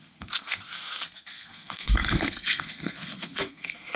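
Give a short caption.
Peel-off foil lid of a Tulip pork luncheon meat can being worked and torn open by hand.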